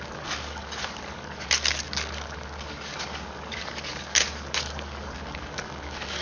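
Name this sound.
papad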